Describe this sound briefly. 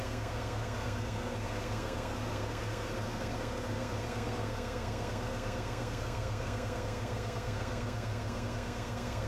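Glass-bottom boat's engine running steadily: a deep, even hum with a few faint steady tones above it, heard from inside the hull.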